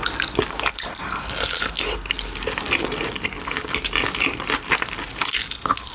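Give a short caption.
Close-miked eating of roast pork knuckle and BBQ pork ribs: a steady run of crunchy bites and wet chewing, with many sharp clicks and smacks.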